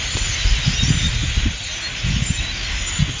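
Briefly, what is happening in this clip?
A huge flock of blackbirds passing overhead: a steady din of countless overlapping chattering calls, with irregular low rumbles on the microphone.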